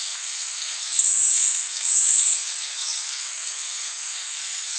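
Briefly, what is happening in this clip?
Insects trilling steadily.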